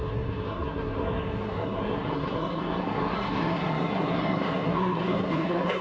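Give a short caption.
Victorian Railways Diesel Electric Rail Motor 58RM's GM 6-71 diesel running steadily as the railcar approaches and passes close by, a loud, even engine hum with a deepening low drone as it draws level.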